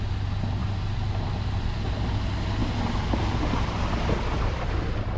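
SUV engine running steadily as it drives through a shallow stream across a dirt track, its tyres churning and splashing the water.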